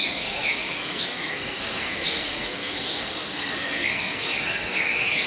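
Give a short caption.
Wild birds calling in a chorus.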